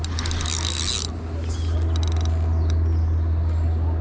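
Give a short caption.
Handling noise from a carp rod and spinning reel while a hooked fish is played, over a steady low rumble.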